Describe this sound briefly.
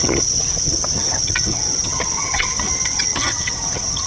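Two men eating rice noodles and duck from stainless steel bowls: scattered slurps and chewing and short clicks of chopsticks and spoons on metal, over a steady high-pitched drone of insects.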